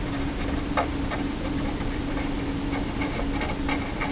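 Felt-tip marker writing on paper: a string of light scratches and ticks from the pen strokes, with a faint steady hum behind them.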